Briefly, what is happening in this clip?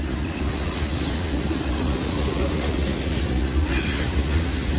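A freight train passing.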